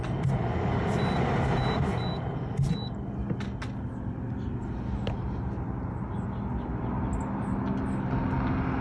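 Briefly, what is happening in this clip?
Cars passing on the street.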